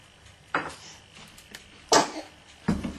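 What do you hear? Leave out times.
Kitchenware being handled on a cutting board while a sandwich is plated: four sharp knocks and clacks.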